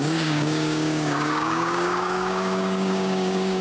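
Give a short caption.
Car engine revving hard as the car pulls away.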